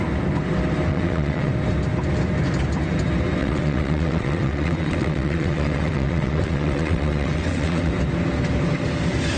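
Car driving on the road, heard from inside the cabin: a steady engine and road rumble with a faint steady tone above it, and a few light clicks near the end.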